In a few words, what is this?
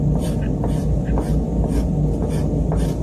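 pencil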